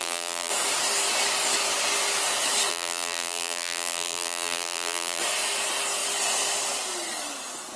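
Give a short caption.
Vacuum cleaner switched on, running steadily as its crevice nozzle sucks loose glazing debris off the glass panes.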